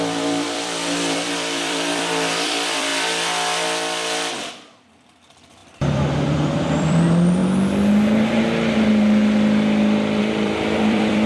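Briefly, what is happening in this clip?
Pulling pickup trucks at full throttle, each dragging a weight-transfer pulling sled.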